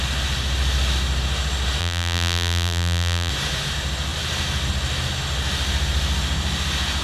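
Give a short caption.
Sportfishing boat's engines running steadily under way, a low, even drone with a hiss of wind and rushing water over it.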